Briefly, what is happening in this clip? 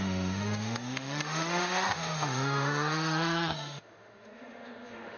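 Mitsubishi Lancer Evolution rally car's turbocharged four-cylinder engine accelerating hard on gravel, pitch rising.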